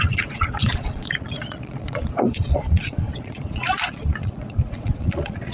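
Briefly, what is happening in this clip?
Water dripping and splashing at the side of a small outrigger boat as a fishing handline is hauled in hand over hand, with scattered light knocks and clicks on the hull.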